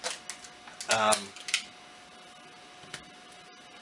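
A few short, sharp clicks and taps from a small cardboard collectible box being handled and opened, most of them in the first second, with a couple more spread later.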